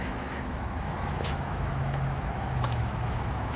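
A steady, high-pitched insect chorus trilling without a break, with a faint low hum beneath it.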